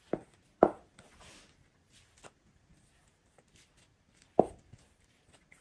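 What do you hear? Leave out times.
Metal icing spatula scraping as it spreads whipped cream around a sponge cake.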